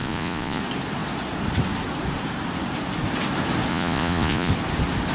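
Heavy rain falling steadily, with scattered sharp ticks of drops striking close by.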